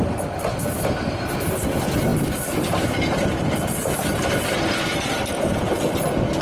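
Bangladesh Railway intercity passenger coaches rolling past close by: a steady loud rumble of steel wheels on the rails, laced with the clickety-clack of wheels crossing rail joints.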